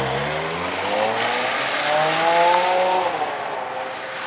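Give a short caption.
Ferrari 599 GTO's V12 engine idling steadily.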